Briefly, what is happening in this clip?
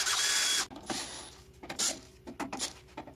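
A wooden workpiece being fitted into a chuck on a wood lathe.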